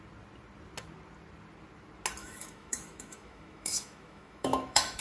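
Stainless steel mixing bowl clinking and scraping against the rim of a metal stand-mixer bowl as beaten egg is poured in. A few scattered light clicks, then a louder run of clatter near the end.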